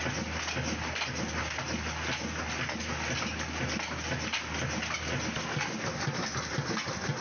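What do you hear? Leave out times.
A 26 HP Ittefaq stationary diesel engine running steadily, driving flat belts and pulleys. It makes a dense, rain-like clatter of fast knocks over a low hum.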